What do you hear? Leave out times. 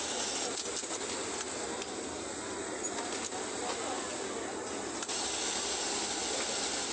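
Steady machinery noise of a garment factory floor with a high hiss, and a few light clicks from a snap button attaching machine setting brass eyelets into fabric.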